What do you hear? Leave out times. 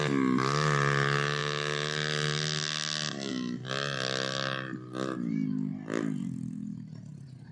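Trail motorcycle engines revving and labouring through a rice paddy, one bike loaded with sacks of harvested rice; the engine note rises and falls.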